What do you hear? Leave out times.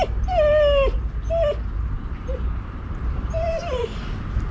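Siberian husky whining in a sad, high voice.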